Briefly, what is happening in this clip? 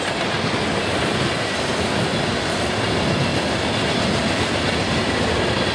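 Mixed freight train's cars (covered hoppers, gondolas, tank cars and boxcars) rolling past close by at speed: a steady, unbroken rumble and rattle of steel wheels on the rails.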